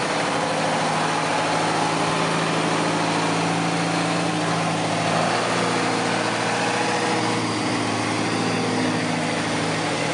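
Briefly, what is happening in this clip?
2001 Mack CH613 tractor's diesel engine running: idling.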